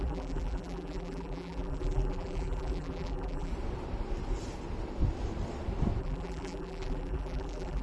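Paper being folded and its creases pressed and rubbed flat against a plastic lap desk, over a steady low rumble.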